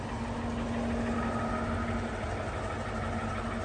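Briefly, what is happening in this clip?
2017 Toyota Tundra's V8 engine idling steadily, heard from low down beside the truck near its exhaust.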